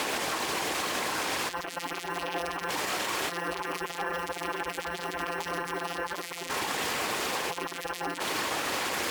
SBG, Les Llobateres - Monte
Ambiente en el monte, en lo alto de la riera de Les Llobateres.